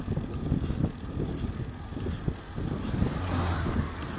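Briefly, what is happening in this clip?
Wind buffeting the microphone of a camera mounted on a moving bicycle.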